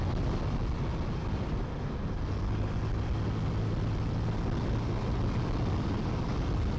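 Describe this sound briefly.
A Honda scooter's engine running steadily at about 80 to 90 km/h, largely covered by loud, steady wind noise on the microphone.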